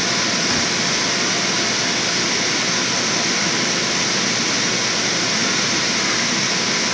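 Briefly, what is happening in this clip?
Electric blower fan of an inflatable bounce slide running continuously, a steady, unchanging rush of air.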